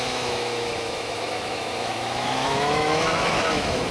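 Kawasaki ZZR600 motorcycle's inline-four engine, heard faintly, its pitch easing down and then climbing from about two and a half seconds in as the bike accelerates.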